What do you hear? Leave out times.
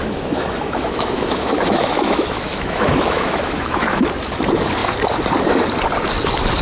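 River water flowing and splashing.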